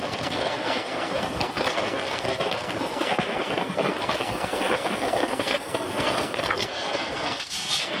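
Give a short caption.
Wind rushing over the microphone of a camera on a road bicycle moving at about 27 mph: a loud, steady, gusty rush of noise with no let-up.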